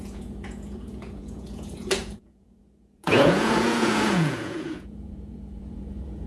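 Countertop blender blending cilantro, green onions and water into a green sauce. The motor spins up with a whine, runs for under two seconds and winds down, and a short knock comes just before it.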